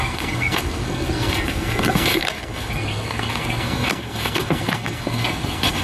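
A blade slitting the packing tape along a cardboard box's seam, with sharp clicks and knocks from the box being handled, over a steady low rumble.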